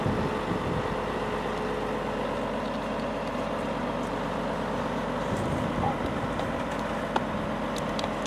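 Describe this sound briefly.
Volvo truck's diesel engine running steadily while its truck-mounted crane lifts concrete slabs, with a few sharp clinks.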